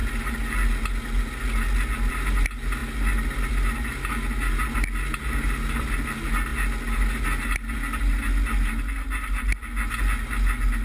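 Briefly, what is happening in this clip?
Lifted Chevrolet Suburban driving off-road over rough grass and dirt, its engine running at a steady pull under a heavy low rumble from the terrain and vehicle on an outside-mounted camera.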